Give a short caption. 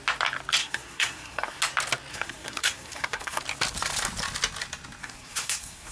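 Hands handling and wiping the plastic panels of a stand-type air conditioner.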